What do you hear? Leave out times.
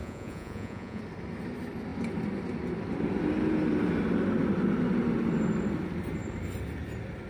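Natural-gas city buses running: articulated Solaris Urbino 18 and Scania Citywide LFA buses idling and pulling in and away.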